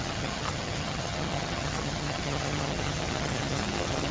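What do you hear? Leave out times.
Water rushing in a small rocky stream with a low waterfall.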